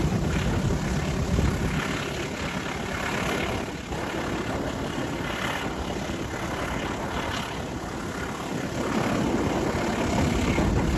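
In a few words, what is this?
diesel locomotive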